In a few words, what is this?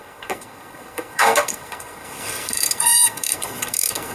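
ratchet wrench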